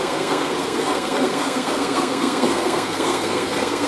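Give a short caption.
Model railway trains running on the layout's track.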